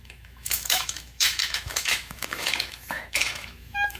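Irregular small clicks, knocks and rustles, like wooden toy train pieces and track being handled and knocking together. Near the end a high, drawn-out voice-like call begins.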